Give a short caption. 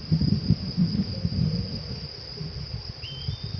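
A steady, high insect trill, with an uneven low rumble on the microphone, likely from wind or handling, that is louder than the trill.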